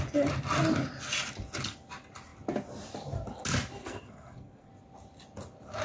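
Someone eating noodles with wooden chopsticks from a ceramic bowl: small clicks and clatter, then a loud slurp about three and a half seconds in.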